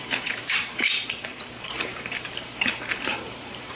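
Close-up eating sounds of grilled marinated beef short ribs (LA galbi): wet chewing and mouth clicks, with a string of sharp ticks. Two louder clicks come about a second in.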